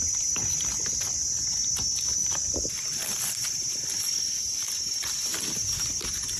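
Steady high-pitched insect drone with faint rustling of dry leaves and soft scattered clicks as a knife digs a mushroom out of the leaf litter; one sharper click about six seconds in.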